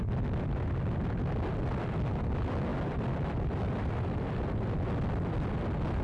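Loud, steady wind rumble on the microphone of a handlebar-mounted phone on a motorcycle moving at highway speed.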